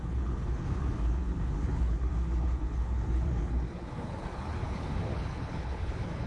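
Volkswagen Amarok pickup driving off-road: a steady low rumble of engine and running gear, which drops away about four seconds in, leaving a lighter, even noise.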